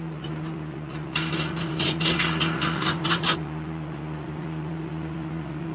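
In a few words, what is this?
wooden handle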